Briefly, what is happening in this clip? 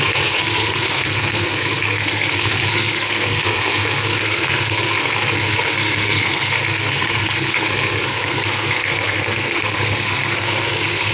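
Pot of beef and stockfish cooking on the heat, giving a steady sizzle with fine crackles.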